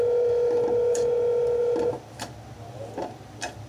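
Telephone ringback tone: one steady two-second ring heard through a phone's speaker while a call rings at the other end. A few short sharp clicks follow as slime is kneaded by hand.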